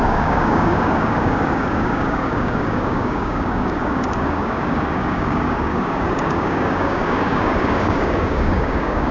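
Steady outdoor city ambience, mostly a distant traffic rumble, with a few faint high ticks and one sharp click about seven and a half seconds in.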